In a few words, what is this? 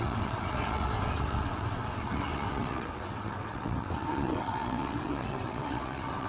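truck engine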